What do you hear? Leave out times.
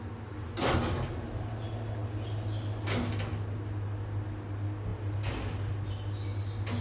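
A 1970s Fujitec elevator riding between floors.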